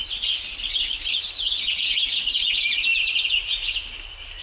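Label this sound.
chirping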